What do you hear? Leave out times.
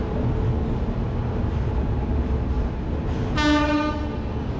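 Express passenger train running, a steady rumble of wheels on the rails heard from aboard, with a few sharp knocks.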